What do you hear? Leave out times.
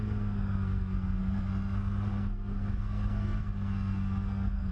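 Motorcycle engine heard from the bike itself while riding, its pitch rising and falling with the throttle through the bends, over a steady rush of wind.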